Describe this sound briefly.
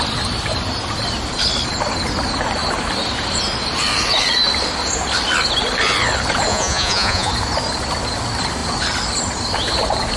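Ambient sound of riding in a boat on a river: a steady low rumble with water and open-air noise, scattered bird chirps, and a faint steady high-pitched whine.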